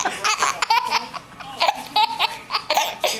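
A baby laughing in a run of short, high-pitched bursts.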